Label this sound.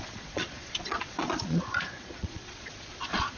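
clicks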